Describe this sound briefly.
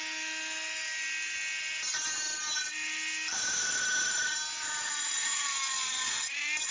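Handheld rotary tool with a pink grinding stone, spinning up and grinding the metal of a jam jar lid. Its high whine wavers and dips as the stone bears on the metal, over a steady grinding hiss.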